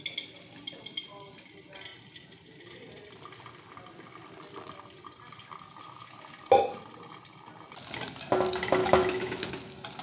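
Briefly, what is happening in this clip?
Hot water trickling from a kettle onto coffee grounds in a paper filter, a soft steady pour with small ticks.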